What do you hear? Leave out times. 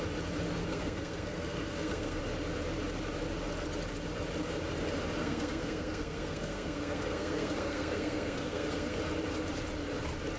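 Steady cabin noise on the upper deck of a Scania N250UD Enviro 400 MMC double-decker bus under way: the air-conditioning unit's drone largely covers the quiet engine.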